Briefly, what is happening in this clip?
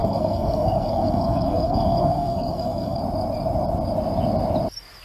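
Outdoor ambience.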